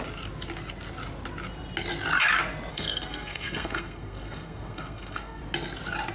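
Steel spoon stirring thick gravy in a stainless-steel pan: soft scraping with a few light clinks of metal against the pan, the loudest about two and a half seconds in.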